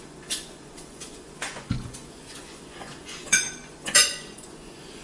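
Cutlery clinking on plates: a few sharp clinks, the two loudest about half a second apart in the second half, each with a brief ring, and a dull knock on the table about one and a half seconds in.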